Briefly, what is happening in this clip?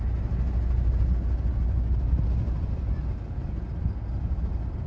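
Steady low road and engine rumble inside a moving car's cabin.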